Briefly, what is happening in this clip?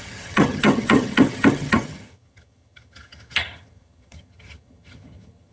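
Knife chopping on a cutting board in bursts: a quick run of about eight chops, a few scattered single chops.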